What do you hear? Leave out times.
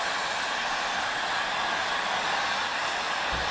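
Steam hissing steadily from the standing LNER A3 Pacific steam locomotive 60103 Flying Scotsman, a continuous even hiss with no exhaust beat.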